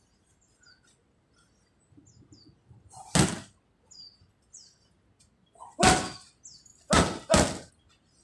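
Gloved strikes landing on Thai pads: one sharp smack about a third of the way in, then a spaced series of four more toward the end, two of them in quick succession.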